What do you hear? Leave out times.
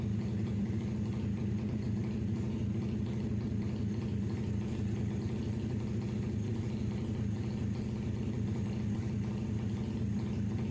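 Drag-race motorcycle engine running steadily on its stand, at an even pitch and level without revving.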